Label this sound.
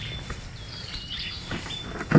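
footsteps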